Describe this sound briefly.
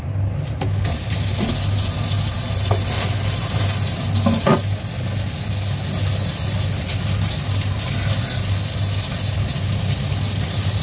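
Kitchen tap running into a stainless steel sink as spring onions are rinsed under it, over a steady low hum.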